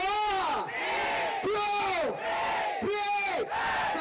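Voices shouting together in unison, a drawn-out call that rises and falls in pitch, repeated about every three-quarters of a second.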